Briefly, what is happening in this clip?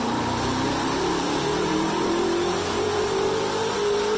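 Twin-turbo Corvette C7 V8 on a chassis dyno, with the X-pipe off the exhaust, making a wide-open-throttle pull.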